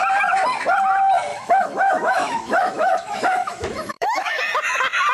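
A dog barking rapidly and repeatedly, about three barks a second. About four seconds in, the sound cuts abruptly to a man and a woman laughing loudly.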